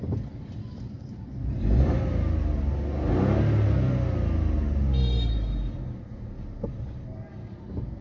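2024 Maruti Suzuki Dzire's 1.2-litre three-cylinder petrol engine, heard from inside the cabin, revved while the car stands still. From idle it climbs about two seconds in to around 4,000 rpm, holds briefly, and falls back to idle near six seconds.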